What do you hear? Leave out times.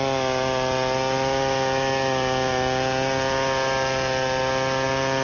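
Stihl 070 two-stroke chainsaw running hard under load, ripping lengthwise along a log. The engine note stays steady with a slight waver.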